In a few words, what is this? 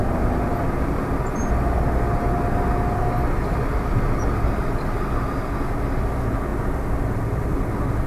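car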